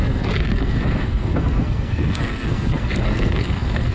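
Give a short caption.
Wind rushing over the microphone of a camera riding along on a mountain-bike descent, with the bike's tyres rolling over leaf-covered dirt and many small clicks and rattles from the bike on the rough trail.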